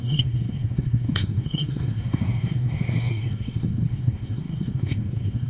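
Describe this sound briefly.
Steady high-pitched drone of insects such as crickets.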